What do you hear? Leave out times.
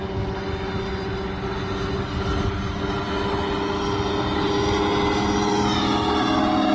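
Phantom ultralight's engine and propeller droning steadily in flight, growing louder as the plane comes closer.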